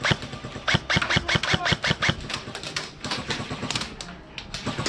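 Airsoft guns firing: a rapid, irregular string of sharp cracks and clicks, several a second, densest in the first couple of seconds and thinning out after that.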